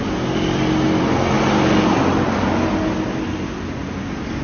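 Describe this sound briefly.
Road traffic: a steady hum of vehicles with several passing close by.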